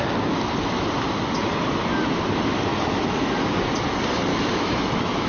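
Steady rushing roar of water pouring over a dam spillway.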